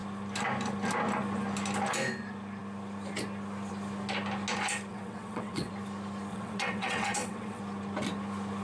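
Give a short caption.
Irregular metallic clanks and clicks from fitting a jawed scroll chuck onto a wood lathe's headstock spindle and tightening its jaws on a log with the chuck key, over a steady low hum.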